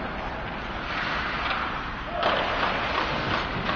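Ice hockey game noise in a rink: a steady wash of skates on the ice with scattered knocks of sticks and puck, swelling louder and brighter about two and a half seconds in.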